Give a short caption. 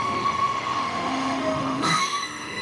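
JR Kyushu 817 series electric train pulling in and braking. Wheels click over rail joints as it nears, and the motor whine grows louder and falls in pitch as the train slows.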